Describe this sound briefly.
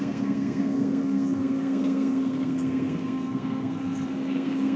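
A steady engine or motor hum at an even pitch, growing slowly louder.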